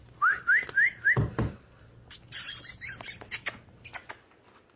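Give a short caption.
Rustling and knocking of stored bottles, bags and boxes being disturbed, in several loud bursts.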